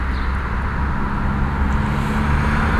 Eichethof, Hohenkammer, Germany - Traffic Sound
At the roadside, Traffic Sound